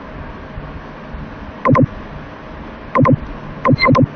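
Computer mouse clicking: a few sharp clicks, mostly in quick press-and-release pairs, about two, three and four seconds in, over a steady low hiss.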